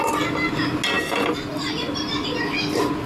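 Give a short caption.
Metal spoon scraping and clinking against a cooking pan as food is scraped out onto a plate, with a few sharp clatters over a steady low hum.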